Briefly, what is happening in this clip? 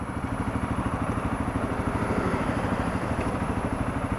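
Honda CRF250L's single-cylinder four-stroke engine idling at a standstill, with a knock and slap from a slack cam chain: its cam chain tensioner has failed.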